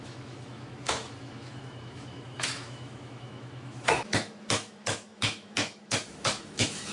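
Raw octopus beaten against a worktop to tenderise it: two heavy wet slams about a second and a half apart, then, from about four seconds in, a quick run of about ten slaps, some three a second, as it is pounded with both hands.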